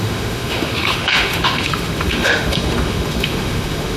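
A person chewing a mouthful of food: faint wet mouth clicks and smacks, a few at a time, about a second in and again around the middle.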